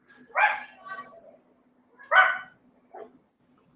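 A dog barking in the background, two main barks about two seconds apart with fainter yips between them.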